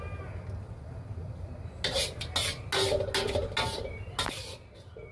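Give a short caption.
A metal spoon scrapes and clinks against a metal wok as food is scooped out. A few light scrapes come early.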